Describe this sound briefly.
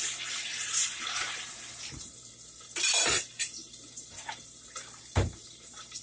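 Kitchen clatter: pots, dishes and utensils knocking and clinking on the counter in a string of separate knocks.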